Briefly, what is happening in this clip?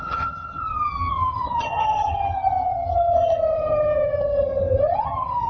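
Police siren wailing: the tone rises quickly, holds briefly.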